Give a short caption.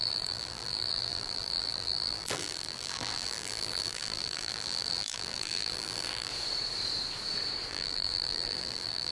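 A bow being shot.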